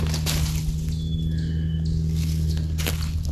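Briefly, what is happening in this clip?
Footsteps on a forest floor of dry leaves, twigs and loose stone, a few scattered steps over a faint steady low hum.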